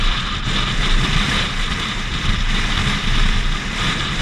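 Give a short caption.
Steady wind rush and road noise from a car driving at highway speed, heard through a camera mounted outside on the hood.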